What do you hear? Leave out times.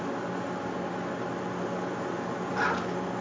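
CNC drawing machine running as it draws with a fountain pen: a steady motor hum of several tones.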